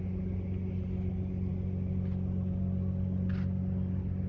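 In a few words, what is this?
ferry engine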